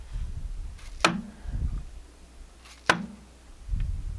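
Dead blow hammer tapping a Cummins ISX piston down through a ring compressor into its cylinder liner: two short knocks, about two seconds apart. Each tap drives the piston about an eighth of an inch.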